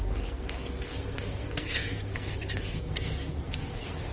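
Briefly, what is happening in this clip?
A drawing tool scratching across paper in a quick, irregular run of short strokes while a sketch is drawn by hand.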